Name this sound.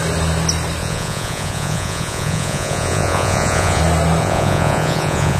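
hum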